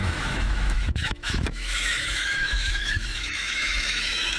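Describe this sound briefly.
Motorcycle riding through traffic.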